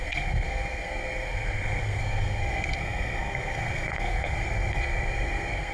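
Underwater ambience heard on a diver's camera: a steady low rumble with a faint hum and a few scattered faint clicks.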